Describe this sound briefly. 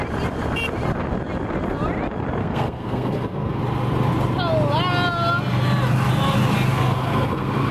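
Motorcycle engine of a tricycle running under way, a steady low drone heard from inside the sidecar.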